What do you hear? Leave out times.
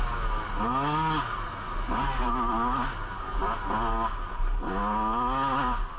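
Yamaha YZ125's single-cylinder two-stroke engine under riding load.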